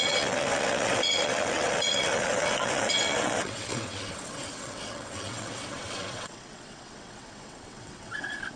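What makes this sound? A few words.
locomotive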